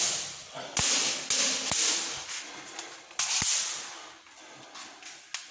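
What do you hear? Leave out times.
Aerosol spray can sprayed in a string of short hissing bursts, about ten in all, with a few sharp clicks in between.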